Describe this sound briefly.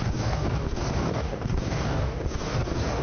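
A 131-shot compound firework cake with 25–30 mm tubes fires rapidly.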